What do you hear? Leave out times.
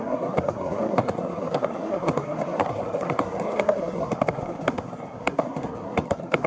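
Skateboard wheels rolling steadily over a concrete sidewalk, a continuous rolling rumble with many small clicks.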